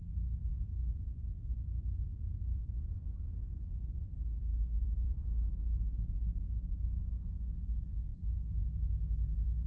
there is new pipe for water under the street. I have placed a pair of omnis in it